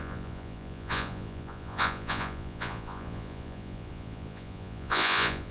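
Hand tools and engine parts clicking and knocking on a metal workbench during an engine teardown. About four and a half seconds in there is one louder, brief scraping clatter.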